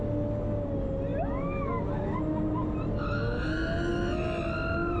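Sherp amphibious ATV running under way, heard from inside its cabin: a loud, steady engine and drivetrain drone with a constant whine over it.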